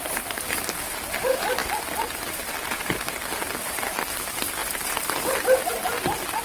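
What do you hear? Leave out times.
Light rain pattering on umbrellas: a steady patter with scattered single drop hits.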